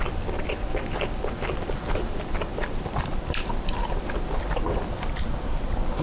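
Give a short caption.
Close-miked chewing of braised kimchi stew with pork and rice: continuous wet mouth clicks and soft crunches of the kimchi.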